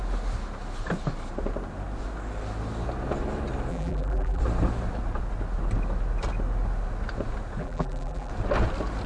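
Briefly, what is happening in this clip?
Car driving slowly, heard from inside the cabin: a steady low engine and road rumble, with the engine pitch rising and falling now and then. A few sharp knocks come through.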